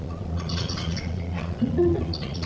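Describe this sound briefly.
Dice being shaken, a rapid rattle of clicks in repeated bouts, over a steady low room hum.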